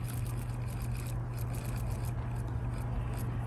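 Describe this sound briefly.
British Longhair kittens playing: scattered light scratches and clicks of claws and paws over a steady low hum.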